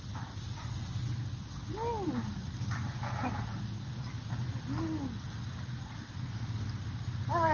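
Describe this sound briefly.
Horses being hand-fed treats at a gate, heard quietly over a steady low hum.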